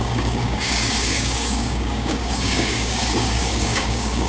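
Hands being dried on a cloth towel: a soft rubbing hiss that comes and goes in patches, over a faint steady low hum.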